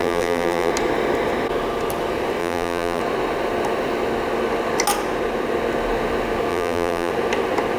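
Steady fan hum with a few small clicks, the sharpest about five seconds in, as an Allen key tightens the build-plate screw on a resin 3D printer.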